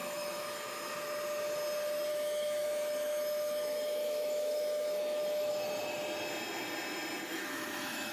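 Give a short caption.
Hoover Spin Scrub Max Extract 77 carpet cleaner's suction motor running steadily with a constant whine, sucking water out of wet carpet.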